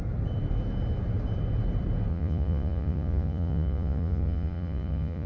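Steady cabin noise of a car cruising on a highway, heard from inside: a low, even rumble of engine and tyres on the road with a lighter hiss over it.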